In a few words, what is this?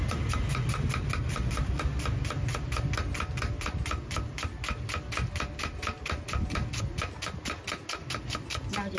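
cleaver chopping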